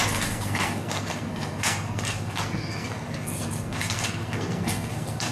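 A plastic 3x3 Rubik's Cube being scrambled by hand: its layers twisted quickly, giving an irregular run of clacks and rattles, the sharpest about one and a half seconds in.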